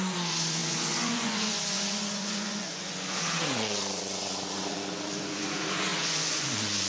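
Race car engines passing on a wet track. The engine note falls steeply in pitch twice as cars go by, over a steady hiss of tyres on wet tarmac.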